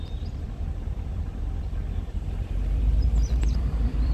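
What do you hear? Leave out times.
A car driving slowly makes a low rumble of road and wind noise, with wind buffeting the microphone.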